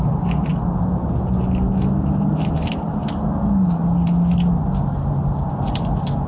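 Squirrel gnawing at a nut shell: irregular sharp clicks, two or three a second. Under it runs a steady low hum that drops in pitch about three and a half seconds in.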